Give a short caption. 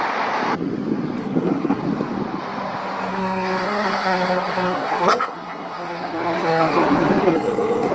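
Lorries driving past on a main road: diesel engines and tyre noise swelling and fading, in several short clips joined by sudden cuts.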